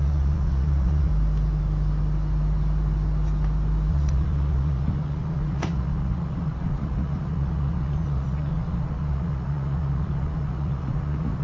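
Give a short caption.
Steady low mechanical hum.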